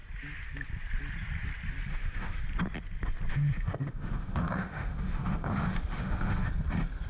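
Water sloshing and splashing as a diver surfaces, with a steady low churning rumble and several sharp knocks and splashes in the second half.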